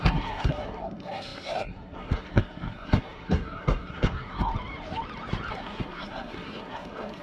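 Handling noise on a camera held against a fishing rod and reel: irregular sharp knocks and rubbing, about two or three a second, over wind rumble on the microphone, thinning out near the end.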